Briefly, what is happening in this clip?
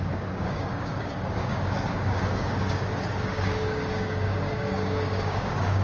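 Double-stack intermodal container well cars of a freight train rolling past at close range: a steady, loud rumble of steel wheels on the rails.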